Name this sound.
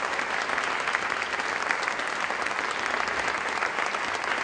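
audience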